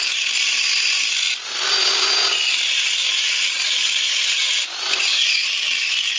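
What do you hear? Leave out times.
Small electric angle grinder cutting into the cast-iron edge of a 3.4 pushrod V6 engine block.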